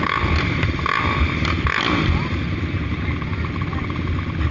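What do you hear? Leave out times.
Several racing quad (ATV) engines idling together at a starting line, with throttle blips.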